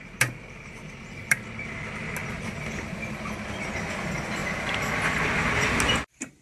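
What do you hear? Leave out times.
Light clicks and knocks of plastic and metal parts and tools as a scooter's fuel pump unit and its wiring connector are fitted by hand.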